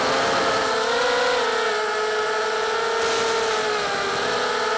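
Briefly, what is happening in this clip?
Brushless motors of a 5-inch FPV quadcopter (2206 2100 KV motors spinning Gemfan 5045 propellers on 4S), heard from its onboard camera.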